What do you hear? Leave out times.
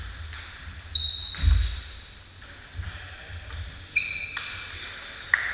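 Table tennis ball clicking on the table and paddles: several irregular sharp clicks, each with a short ringing tail and the echo of a large hall.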